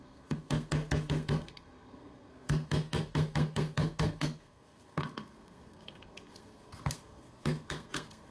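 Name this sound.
tapping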